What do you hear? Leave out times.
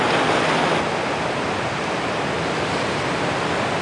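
Ocean surf washing against a rocky, pebbly shore: a steady rushing noise with no distinct breaks, whose level changes abruptly several times.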